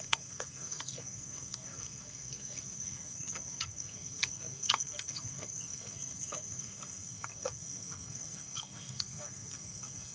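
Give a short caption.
Steady high-pitched drone of forest insects, with scattered small clicks and taps of someone eating: a metal spoon against food on a leaf, and chewing.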